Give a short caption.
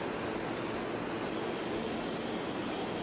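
New York City subway trains in an underground station: a steady, even roar of train noise, with a local train standing at the platform.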